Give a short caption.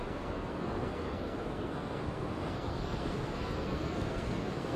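Heavy sea surf breaking and washing over shore rocks, a loud, steady rush of white water.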